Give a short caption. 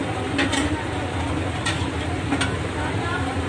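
Urad dal vadas sizzling steadily in hot oil in a kadhai, with a few sharp clinks of a slotted steel skimmer against the kadhai and a steel plate as the fried vadas are lifted out.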